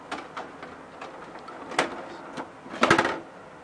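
Scattered light mechanical clicks and clacks, the sharpest about two seconds in, followed by a short clatter of several quick clicks near the end.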